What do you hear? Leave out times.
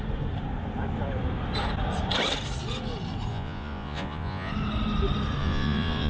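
Electric RC trucks driving on a track, their motors whining up and down in pitch as they speed up and slow.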